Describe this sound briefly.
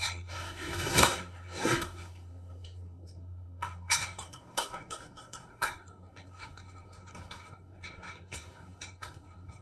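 Glass lid of a Tower multi cooker being handled while its handle is screwed on: scattered clinks and knocks of glass and metal fittings.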